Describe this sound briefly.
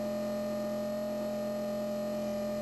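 Blade 450 X electric RC helicopter in flight, heard from a camera mounted on the airframe: a loud, steady whine from its brushless motor and rotor drive.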